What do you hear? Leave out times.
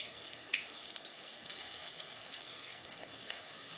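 Pakoras deep-frying in a kadhai of hot oil, sizzling and crackling steadily. Over it runs a high, fast-pulsing trill.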